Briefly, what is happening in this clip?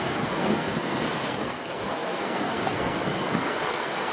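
Sea waves breaking and washing over shoreline rocks, swelling in several surges, with wind buffeting the microphone.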